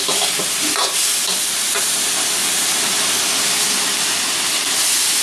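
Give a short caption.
Stir-frying in a steel wok: fish pieces and vegetables sizzle steadily while a metal ladle scrapes and clanks against the pan.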